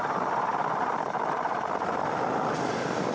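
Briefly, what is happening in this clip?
Vehicle driving on a snow-covered road.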